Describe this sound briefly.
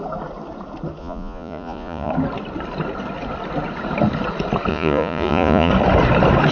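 Underwater ambience picked up by a diving camera: a steady crackling, rushing wash full of small clicks.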